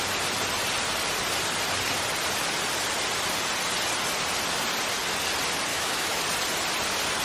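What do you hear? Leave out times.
Steady rain falling, an even hiss that neither swells nor breaks.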